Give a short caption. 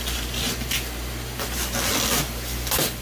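Cardboard shipping box being handled and cut open: a series of sharp knocks and scrapes on the cardboard.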